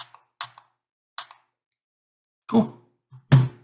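Three light clicks, then two heavier knocks about a second apart near the end, as a handheld LED magnifying glass is handled and set down on a desk.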